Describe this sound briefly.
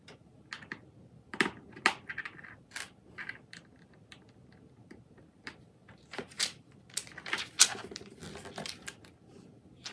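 Loose plastic LEGO bricks clicking and clattering on a tabletop as pieces are picked through and fitted together: a long run of sharp, irregular clicks.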